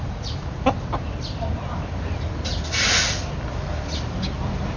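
Chickens foraging in a yard: scattered short high chirps over a steady low rumble, a sharp click about a second in, and a short hiss about three seconds in.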